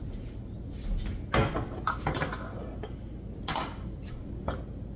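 A metal spoon clinking and knocking against a small ceramic bowl while salt is scooped: a handful of separate sharp clicks, the loudest about two-thirds of the way through with a short ring.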